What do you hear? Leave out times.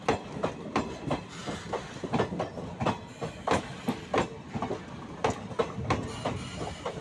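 Passenger train coaches rolling past close by, their wheels clicking over the rail joints in a continuous clickety-clack over a running rumble.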